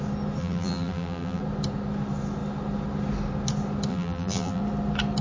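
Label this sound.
computer mouse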